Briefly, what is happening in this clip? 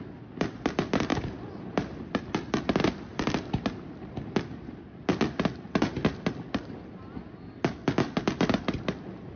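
Aerial fireworks display: rapid volleys of shell bursts, sharp bangs in dense clusters over a continuous rumble.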